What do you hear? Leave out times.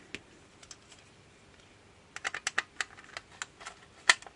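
A small screwdriver working out the tiny screws that hold a circuit board in a plastic instrument case: faint, scattered clicks and ticks of metal on metal and plastic. The clicks come in small clusters.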